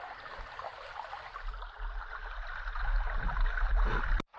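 Shallow creek water running and trickling over stones, with a low rumble building on the microphone over the middle seconds that cuts off abruptly about four seconds in.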